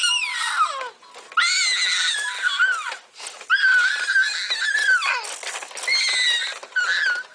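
A five-month-old baby shrieking: about five long, very high-pitched squeals that rise and fall in pitch, with short breaks between them.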